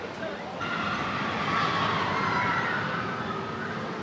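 Hyperspace Mountain's launched roller coaster rushing along its track with riders screaming, rising suddenly about a second in and fading near the end.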